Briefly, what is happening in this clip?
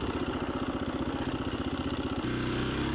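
KTM 350 EXC-F dirt bike's single-cylinder four-stroke engine running under way, its pitch rising and falling with the throttle.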